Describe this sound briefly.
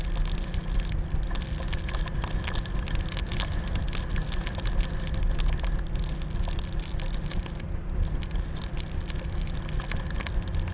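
Wind rushing over a pole-held camera's microphone while riding down a ski slope, with the continuous scraping crackle of sliding over snow.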